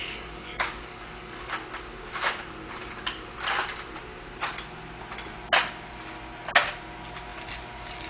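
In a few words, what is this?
clicks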